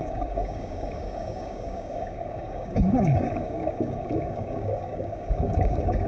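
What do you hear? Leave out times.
Scuba diver breathing through a regulator underwater.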